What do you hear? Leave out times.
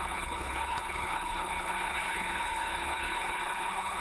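Racing kart engine running at high revs, heard from on board the kart while following other karts.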